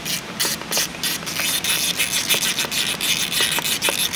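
Hand ratchet clicking rapidly, turning a 4 mm wobble Allen bit on the injector seal-plate bolts of a diesel engine. The ticks start sparse and run into a near-continuous clicking after about a second and a half.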